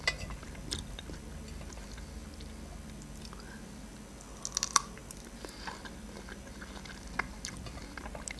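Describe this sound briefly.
Close-up chewing of strawberries, with scattered sharp wet clicks.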